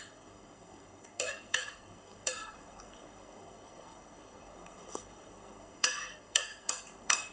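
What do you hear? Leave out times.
Metal spoon scooping food and clinking against the dishes.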